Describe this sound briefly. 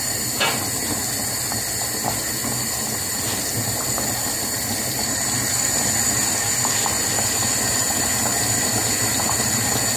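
Pot of red beans and pumpkin stew simmering on the stove: faint, steady bubbling.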